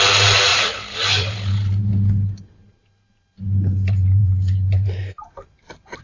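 Cordless electric ratchet running on engine bolts in two runs with about a second's pause between them. The first run starts with a harsh high rattle that fades to a steady whir. A few light metallic clicks of tools on the engine follow near the end.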